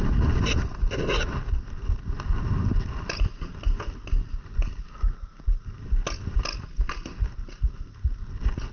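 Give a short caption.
Paintball markers firing in scattered sharp pops over a rough rumble of movement and wind on the microphone as a player moves and shoots.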